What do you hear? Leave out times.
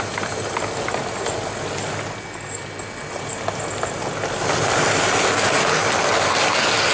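Model train running along layout track: a steady running noise with small clicks from the wheels passing over rail joints and points.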